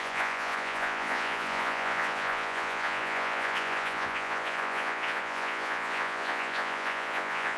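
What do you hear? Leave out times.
Audience applauding steadily: dense, sustained clapping that starts suddenly and keeps an even level throughout.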